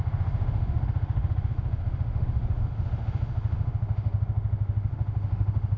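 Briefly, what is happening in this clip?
Small motorcycle engine running steadily under way, its low, even firing pulses constant.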